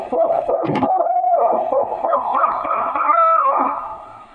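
A barred owl locator call blown by a turkey hunter: a fast string of hoots in the barred owl's 'who cooks for you' rhythm, with two longer drawn notes, the last one falling away at the end. It is used to make roosted gobblers answer.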